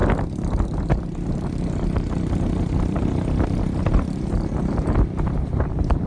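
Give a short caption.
Motorcycle engine running while riding along a rough dirt track, with heavy wind buffeting on the microphone and rattling knocks.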